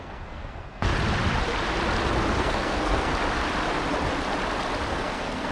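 River water rushing over a shallow, rocky riffle: a steady noise that jumps suddenly louder about half a second in. Before that, the flowing water is quieter.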